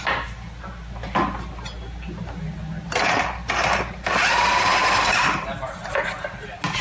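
Electric food processor running in two bursts while shredding carrots: a short one about three seconds in, then a longer run of nearly two seconds with a steady motor whine. Before that come a few sharp knocks of a knife on a cutting board.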